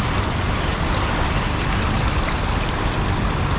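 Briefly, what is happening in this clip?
Steady low rumble of a boat's motor running on the water, with wind buffeting the microphone.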